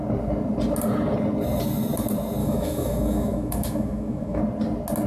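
Computer mouse button clicking: a few faint, sharp clicks, mostly in quick pairs.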